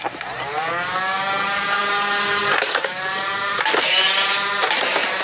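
Battery-powered flywheel motor of a semi-automatic Nerf-style toy dart blaster whining as it spins up, rising in pitch over about the first second, then running steadily. Several sharp clicks of darts being fired come from about two and a half seconds in, the whine dipping briefly at some of them.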